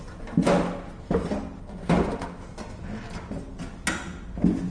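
Sheet-metal top cover of a SilverStone SG13 Mini-ITX case being jiggled against its chassis while it sticks and won't lift off: about five separate metallic clunks and rattles spread over a few seconds.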